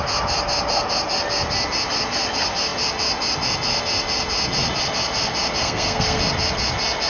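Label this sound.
insects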